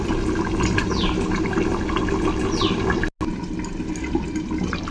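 Taro and snakehead fish curry simmering faintly in a covered pan, with a few small ticks, and a brief cut in the sound a little past three seconds in.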